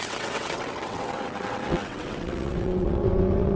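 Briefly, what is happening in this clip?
A sport motorcycle and a twin-turbo Coyote V8 Mustang accelerating hard side by side, engine notes climbing through the gears. Over two long stretches, heavy wind rush on the motorcycle-mounted camera covers much of it.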